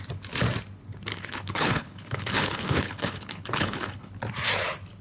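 Clear plastic zip-top freezer bag crinkling and rustling as it is handled and filled with blanched okra, with one sharp crackle less than half a second in.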